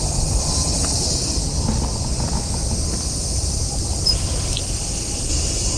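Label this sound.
insects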